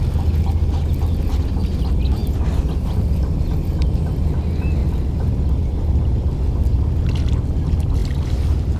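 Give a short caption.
Steady low rumble with light water splashing around a sit-on-top kayak, and scattered clicks from a spinning reel as a small spotted bay bass is reeled up to the boat.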